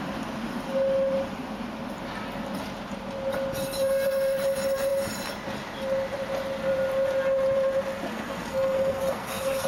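Articulated tram's steel wheels squealing as it takes a tight curve: a steady high squeal that comes and goes in four stretches, the longest about two seconds, over the rumble of the moving tram.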